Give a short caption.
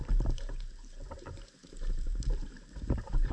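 Underwater audio picked up by a submerged camera: irregular bursts of water noise and low rumble with scattered clicks.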